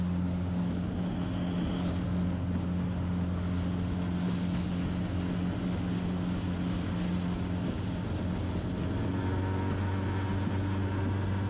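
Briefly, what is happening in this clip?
Small boat's motor running steadily under way, with strong wind noise on the microphone.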